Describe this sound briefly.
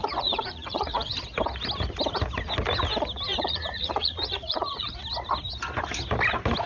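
A brood of domestic chicken chicks peeping constantly, a dense stream of short, high, falling chirps, with hens clucking and sharp pecking taps as the birds feed.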